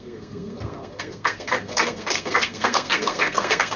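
An audience clapping. It starts about a second in, after a few faint words, and carries on as a quick, uneven patter of claps.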